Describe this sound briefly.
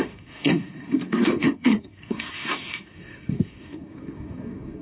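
Lighting a Pomoly T1 Mini titanium wood stove with frozen firewood: a run of clicks, knocks and crackles of kindling and wood being worked in the firebox, over a faint hiss.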